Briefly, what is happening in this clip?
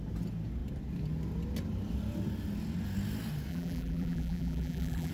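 Car engine and road noise heard from inside a moving car's cabin, the engine note rising and falling as the car speeds up and slows through the streets.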